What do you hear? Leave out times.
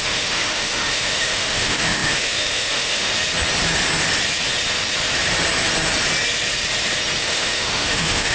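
Handheld angle grinder with an abrasive disc running at speed and grinding the steel of an old saw blade, throwing sparks.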